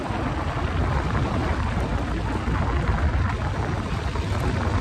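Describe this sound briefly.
Motorcycle riding at road speed.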